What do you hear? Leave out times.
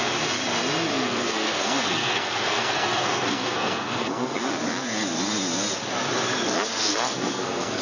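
Sidecar motocross outfits' engines revving hard as they race past, their pitch rising and falling over and over with throttle and gear changes, several engines overlapping.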